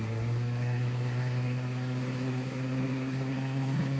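1989 Ford E-350's 7.3-litre IDI V8 diesel engine running as the van drives off, heard from inside the cab. Its steady drone steps up slightly in pitch and gets a little louder about half a second in, then holds.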